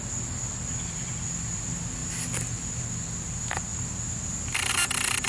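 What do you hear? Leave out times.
Steady high-pitched insect chorus.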